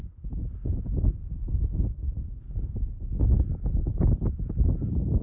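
Wind buffeting the phone's microphone: a loud, gusting low rumble that rises and falls, strongest a little past the middle.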